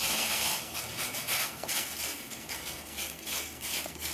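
Slotted steel spoon stirring and scraping in a stainless steel pot of hot water while semolina is poured in. A burst of hiss starts about a quarter second in, then a run of short scrapes follows.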